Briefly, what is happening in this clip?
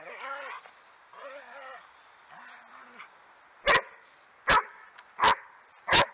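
Dog barking at a stick it is playing with.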